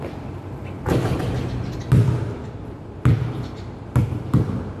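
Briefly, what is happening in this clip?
A basketball being dribbled on a hard court under a metal roof, each bounce a sharp thud with a short echo.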